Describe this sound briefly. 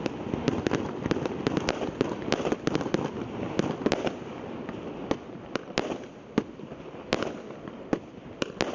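A 36-shot consumer firework cake firing in sequence.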